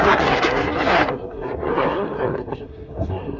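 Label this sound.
wind noise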